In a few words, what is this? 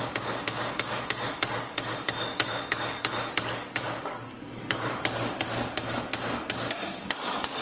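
hammer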